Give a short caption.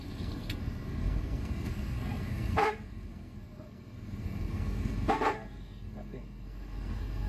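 Diesel bus engine running low in slow stop-and-go traffic, heard from inside the cab.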